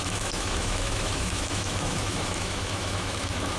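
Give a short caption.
Urad dal vada batter frying in hot oil in a kadhai over a low-to-medium flame.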